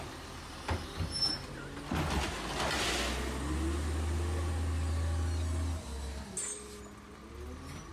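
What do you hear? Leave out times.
LNG Labrie Automizer garbage truck: a few clanks.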